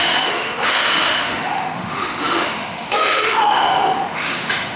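A strongman's sharp, forceful breaths, several in a row through the nose and mouth, as he braces at the bar before a heavy deficit deadlift.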